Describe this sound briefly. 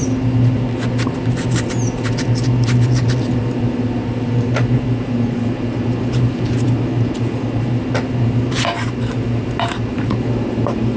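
Chef's knife chopping and slicing on a wooden cutting board.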